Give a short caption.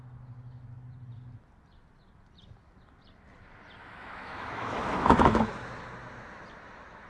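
Cars passing on a nearby road, one after another.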